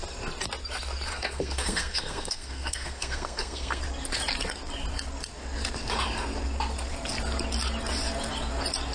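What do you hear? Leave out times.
Chopsticks clicking against bowls and dishes, with chewing, many short irregular clicks throughout; a low steady hum underneath.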